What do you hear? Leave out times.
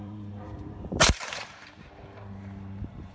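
An HK MP5 submachine gun firing ZOL 9mm rounds in slow, aimed single shots.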